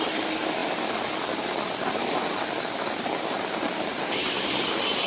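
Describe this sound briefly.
Steady rush of heavy rain and traffic on a wet road.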